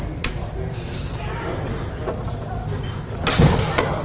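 Golf clubs knocking in a store rack as one is handled and pulled out: a sharp click about half a second in and a louder clatter near the end, over a low steady room hum.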